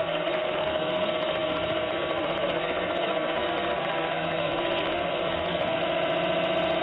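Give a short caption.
Electric log splitter's motor and hydraulic pump running steadily with a held whine as the ram presses on a glass bottle.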